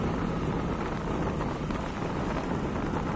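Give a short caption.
Steady wind rushing over the microphone of a moving vehicle, with the vehicle's engine and road noise running underneath.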